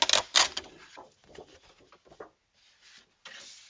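Sheets of 12x12 patterned craft paper being slid and handled on a stack. A loud paper rustle comes in the first second, then quieter rubbing and a short swish near the end.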